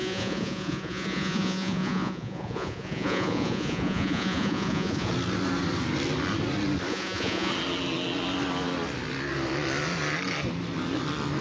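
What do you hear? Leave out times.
Motocross dirt bike engines racing around a dirt track, their pitch rising and falling over and over as riders open the throttle, shift and back off.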